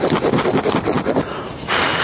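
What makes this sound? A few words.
ferro rod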